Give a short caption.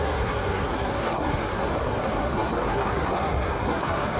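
Sea waves washing and splashing against low rocks at the shoreline: a steady surf hiss over a low rumble, with no single crash standing out.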